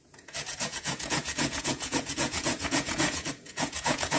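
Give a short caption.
Chalk sticks grated on a stainless-steel box grater.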